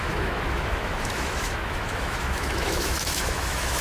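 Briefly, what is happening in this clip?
Wind rumbling steadily on the microphone.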